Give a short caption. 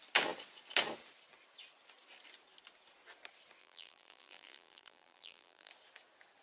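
Sickle-knife blade chopping bamboo: scattered knocks and rattling of bamboo slats.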